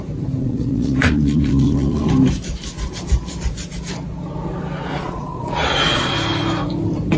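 Paintbrush scrubbing acrylic paint onto heavy watercolour paper. A rapid run of short strokes, several a second, follows a sharp tap about half a second in, and a longer scratchy scrub comes near the end.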